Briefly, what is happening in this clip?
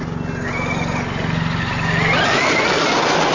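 Traxxas X-Maxx RC monster truck's VXL-8s brushless electric motor and drivetrain running in about six bursts of throttle, each a whine that climbs and falls in pitch, with dips between the runs.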